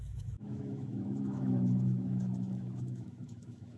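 A low, steady hum swells and fades over about three seconds. Faint clicking and rustling of yarn being chained on a crochet hook sits under it.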